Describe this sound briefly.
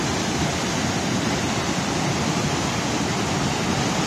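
Overflow from a full reservoir cascading over rock ledges in small waterfalls: a steady, even rush of water flowing with great force.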